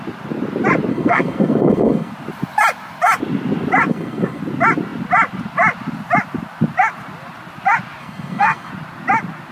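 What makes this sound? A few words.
dog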